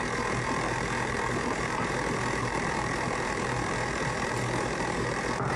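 Steady background hiss, with one light click about two seconds in and a couple of sharp knocks near the end as a hot container of melted butter is handled over a stainless steel stand mixer bowl.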